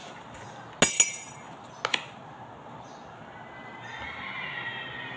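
A metal spoon clinking against a drinking glass a few times with a short ringing tail, as cocoa powder is spooned in from a packet. Near the end comes a wavering high-pitched call of unclear source.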